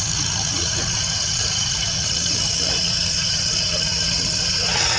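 An engine running steadily at idle: a low, even hum with a constant high hiss over it.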